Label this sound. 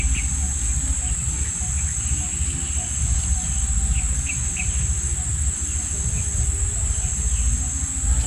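rooster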